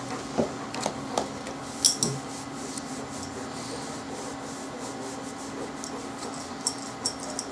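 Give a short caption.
A hand rubbing and scratching a large coonhound's fur at the neck and ears, a soft rubbing over a steady low hum, with a few light clicks.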